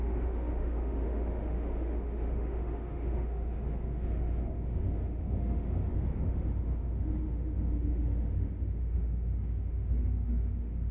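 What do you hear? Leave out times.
MTR Tsuen Wan Line M-Train heard from inside the car.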